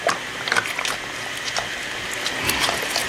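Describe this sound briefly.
Outboard carburetor body being handled and scrubbed over a bucket of hot soapy water: irregular clicks and scrapes of metal with light splashing.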